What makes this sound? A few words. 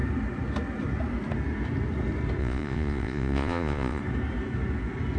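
rumble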